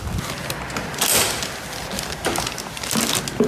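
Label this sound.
plastic wrapping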